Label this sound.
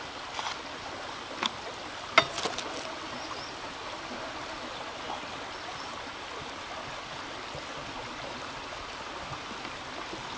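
food handling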